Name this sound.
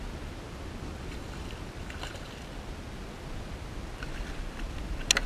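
fish splashing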